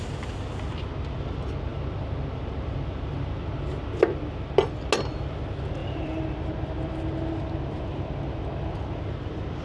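A knife cutting a lime against a cutting board: three sharp knocks in quick succession about four seconds in, over a steady low engine hum.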